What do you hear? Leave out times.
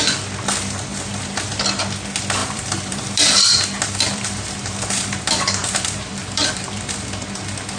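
Metal spoon stirring a steel pan of chicken gizzards simmering in coconut milk, with a chicken stock cube just added.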